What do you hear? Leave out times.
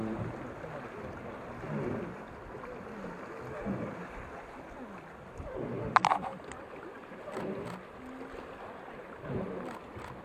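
Rushing white water of river rapids churning around a passenger boat, with low voices of people aboard underneath.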